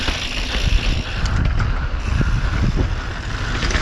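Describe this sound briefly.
Wind buffeting the microphone of a mountain bike's on-board camera at speed, a heavy low rumble with the hiss of tyres rolling over dirt and gravel trail.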